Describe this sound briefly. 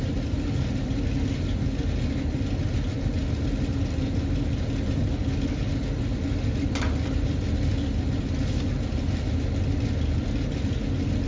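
Steady low mechanical drone of running rooftop HVAC equipment.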